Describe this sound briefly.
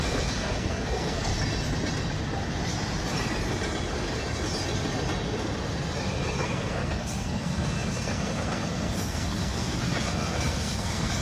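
Freight train of tank cars and covered hopper cars rolling past, a steady, loud noise of steel wheels running on the rails.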